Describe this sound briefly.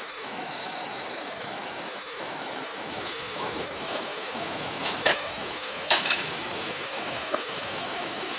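Insects, crickets by the sound of it, trilling steadily at a high pitch.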